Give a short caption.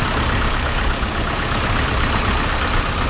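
Longtail boat engine running steadily while the boat cruises, a loud low drone with rushing noise on top.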